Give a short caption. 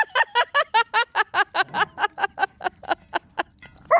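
German shepherd puppy vocalising in play.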